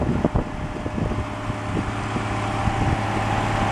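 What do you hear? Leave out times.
Kenworth T800B dump truck's Caterpillar C12 diesel engine running steadily with a thin steady whine over it while the hoist lowers the raised dump body.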